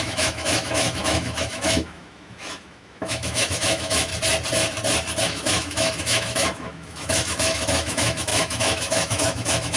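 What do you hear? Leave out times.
Raw potato being grated on a small handheld grater.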